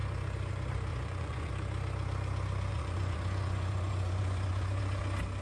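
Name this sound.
backhoe engine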